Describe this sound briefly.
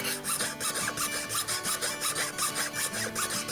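Pearl cutting saw with a fine blade sawing through an abalone shell blank held on a wooden bench pin: quick, even back-and-forth strokes. The blade is working round a corner of the inlay outline.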